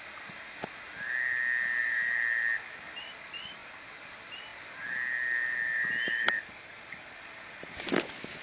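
Two steady, high whistled notes of about a second and a half each, alike in pitch, with a few faint short chirps around them. A brief sharp knock near the end is the loudest sound.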